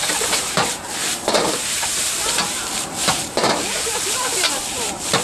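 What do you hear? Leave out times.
Metal ladle scraping and knocking against a wok as rice is stir-fried over high heat, under a steady sizzle.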